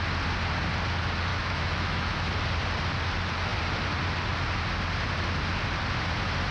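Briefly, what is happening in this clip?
Cabin noise of a Cessna 140A in flight: the piston engine and propeller give a steady low drone under a constant rushing of air, with no change in pitch or level. The engine is running to break in a new cylinder.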